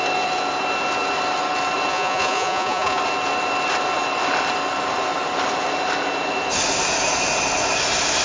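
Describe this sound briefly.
Steady cab noise of a CN SD40-2 diesel locomotive under way.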